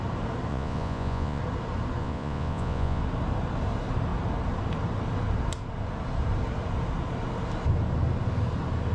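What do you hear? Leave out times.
Steady, fairly loud machine-like background noise with a low hum, broken by a few faint clicks and taps.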